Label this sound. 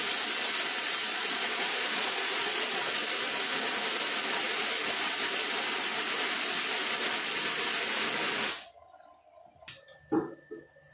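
welder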